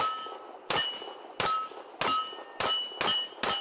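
Bul Armory Radical 2011 competition pistol in .40 calibre firing about seven shots, coming faster toward the end, with a short ring after each shot.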